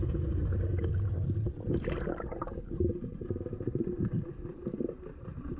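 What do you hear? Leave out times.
Underwater sound picked up by a diver's camera: a muffled low rumble and gurgling of water with a steady droning hum running under it. Several louder swishes of water break in.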